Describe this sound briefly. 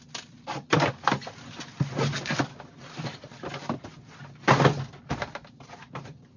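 Plastic stretch wrap crackling and a cardboard shipping carton scraping and knocking as a wrapped portable shampoo bowl is pulled out of its box and handled. Irregular crackles and thumps.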